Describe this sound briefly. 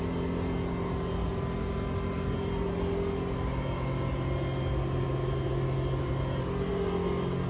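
Outboard motor running steadily with the boat underway at speed, over a rush of wind and water; the engine's drone shifts slightly a couple of times.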